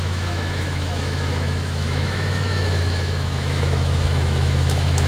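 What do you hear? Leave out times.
Off-road 4x4's engine pulling steadily as it climbs a steep dirt track, a low drone that grows louder as the vehicle comes closer.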